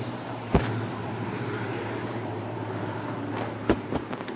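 Car driving: a steady low hum of engine and road noise, with a few sharp knocks about half a second in and twice around three and a half seconds in.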